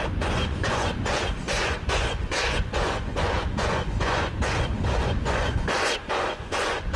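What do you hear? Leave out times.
SY-class 2-8-2 steam locomotive working under steam.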